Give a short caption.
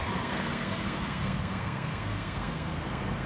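Road traffic.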